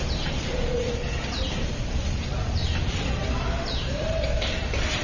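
Birds calling in the background: short falling chirps repeat every second or so, with soft low cooing calls in between, over faint steady room noise.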